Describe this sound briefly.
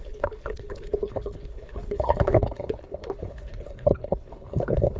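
Underwater sound heard through an action camera's waterproof housing: a constant low rumble with many scattered sharp clicks and knocks.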